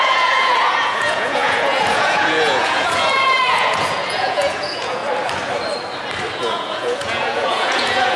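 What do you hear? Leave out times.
Basketball being dribbled on a hardwood gym floor, with sneaker squeaks and players and spectators calling out, all echoing in a large gym.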